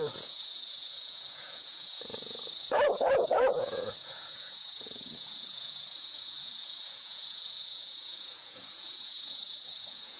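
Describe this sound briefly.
A dog barking angrily in short volleys of two to four barks.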